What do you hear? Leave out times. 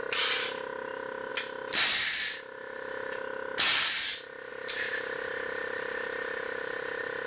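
Air-ride suspension being cycled: the solenoid valves let out repeated sudden blasts of hissing air, some long, some a quick stutter of short taps, as the airbags are filled and dumped. A steady electric hum runs underneath.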